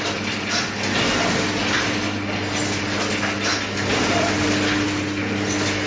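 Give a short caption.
Automatic paper dona (leaf-plate) making machine running: a steady motor hum with the repeated clatter of its pressing mechanism.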